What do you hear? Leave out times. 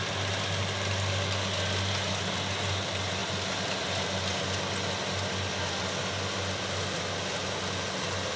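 Kubota rice combine harvesters running steadily as they cut and thresh rice: a deep engine hum under a steady hiss.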